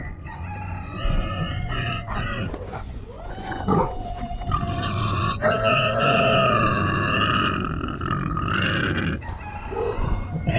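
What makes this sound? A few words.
animal calls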